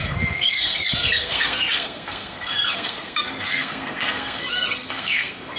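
Parakeets calling: a rapid run of shrill, rising-and-falling squawks, several overlapping, loudest in the first two seconds.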